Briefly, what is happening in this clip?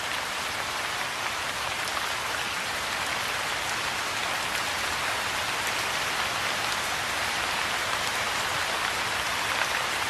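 Soft rain falling steadily on a pond and the grass and bushes around it: a dense, even hiss of drops that does not let up.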